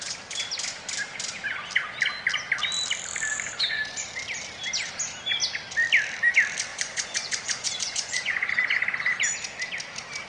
район Орехово-Борисово Северное, Москва, Россия - Morning birds
Quiet early morning.
Tech: Sony ECM-MS2 -> Marantz PMD-661.
Processing: iZotope RXII (Eq, Gain).